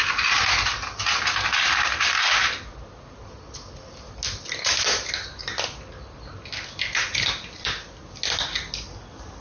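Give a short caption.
A cat crunching dry kibble.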